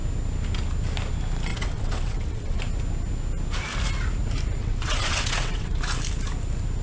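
Dry, charred corn husks and aluminium foil wrapped around a baked fish rustling and crinkling as they are handled and pulled open. It comes in short scattered bursts, the loudest a little past halfway.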